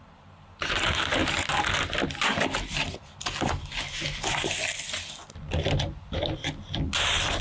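Packaging being handled: plastic wrapping, a cardboard box and a clear plastic cake cover rustling, crinkling, tapping and scraping in irregular spurts after a brief quiet moment at the start.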